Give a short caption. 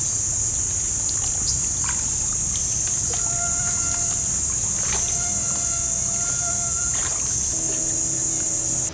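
A steady, high-pitched insect drone, with a few short bird calls and occasional sharp clicks over it.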